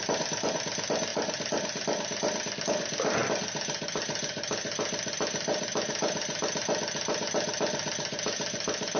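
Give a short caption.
Maier vertical two-stroke butane model engine of about 1.5 cc running steadily on canned butane, a rapid, even popping from its firing strokes.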